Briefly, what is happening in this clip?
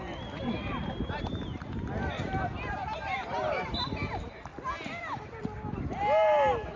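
Several voices of sideline spectators and players talking and calling out over one another.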